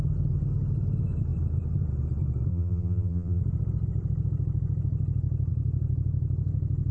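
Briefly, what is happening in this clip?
Yamaha MT-07's 689 cc parallel-twin engine and exhaust running steadily at low speed.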